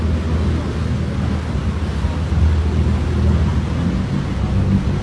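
A boat's engine drones steadily under a constant rush of wind and water.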